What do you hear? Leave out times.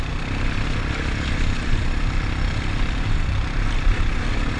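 ATV engine running steadily while riding along a trail.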